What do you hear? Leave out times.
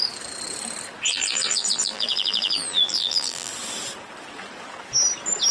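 Chestnut-capped blackbirds singing.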